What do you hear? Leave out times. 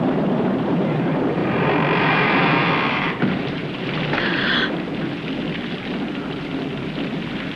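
A thunderclap.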